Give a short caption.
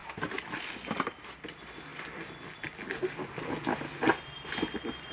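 A stapled cardboard shipping carton being opened by hand: flaps pried apart and the cardboard scraping, rustling and cracking, with many irregular sharp knocks.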